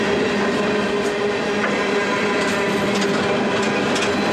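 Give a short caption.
Empty coal hopper cars of a freight train rolling past: a loud, steady rumble of steel wheels on the rails with a constant low hum and a few faint knocks.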